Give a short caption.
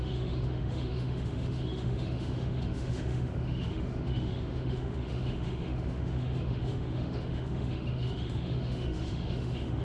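A brood of young chicks peeping, many short high cheeps overlapping without a break, over a steady low hum.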